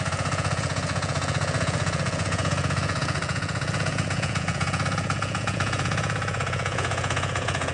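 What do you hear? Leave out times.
VST Shakti Josh RT70 power weeder's single-cylinder diesel engine running steadily under load while its rotary tines churn the soil, with a rapid, even firing beat.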